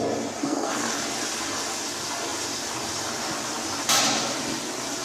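A commercial toilet with a chrome flushometer valve flushing: a loud rush of water that starts suddenly, with a brief louder surge about four seconds in.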